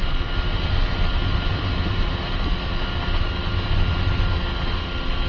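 Small fishing skiff running at speed: the motor drones steadily, mixed with the rush of water along the hull and a low rumble of wind on the microphone.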